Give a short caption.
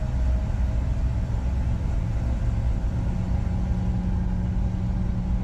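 1969 Chevrolet C50 fire truck's engine running steadily under way in third gear, high range of the two-speed rear axle, heard from inside the cab.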